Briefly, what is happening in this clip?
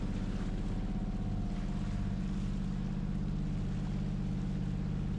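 Boat engine running steadily at an even speed, with a constant pitch and a rapid, regular firing pulse.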